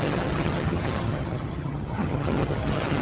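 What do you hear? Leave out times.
Wind buffeting the microphone in uneven gusts aboard a boat on open water, over a steady low rumble.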